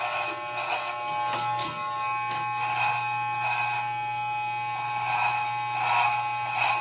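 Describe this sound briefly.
Electric hair clippers buzzing steadily while shaving long hair off a head.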